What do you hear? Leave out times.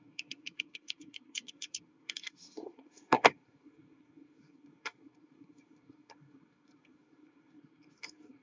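Hot glue gun and wooden craft sticks being handled on a wooden desk.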